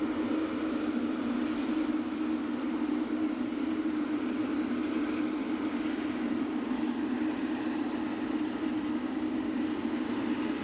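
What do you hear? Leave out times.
Boeing 777 freighter's twin GE90 turbofan engines running at low taxi power: a steady jet rush with a constant low hum, holding level with no spool-up.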